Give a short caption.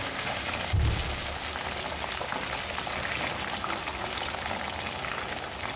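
Batter-coated chicken wings frying in a pan of hot oil: a steady sizzling and crackling.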